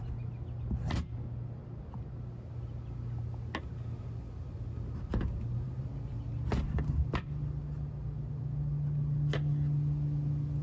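Chef's knife slicing down through raw butternut squash and knocking onto a plastic cutting board, about six sharp knocks spaced one to two and a half seconds apart. A low steady hum runs underneath, going a little higher about two-thirds of the way through.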